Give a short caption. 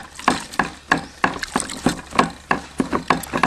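Wooden pestle pounding lemongrass, garlic and chilli in a wooden mortar for curry paste.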